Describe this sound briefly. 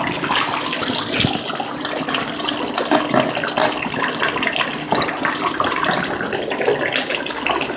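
Beef karahi gravy simmering in oil in a steel karahi over a gas flame: a steady bubbling hiss broken by irregular small pops and spits, with the meat nearly cooked.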